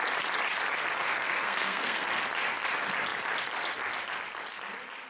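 Audience applauding, a dense steady patter of many hands clapping that fades out near the end.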